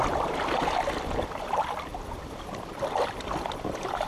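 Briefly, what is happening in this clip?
Shallow water sloshing and splashing as a stalled dirt bike is walked through it by a wading rider, with no engine running.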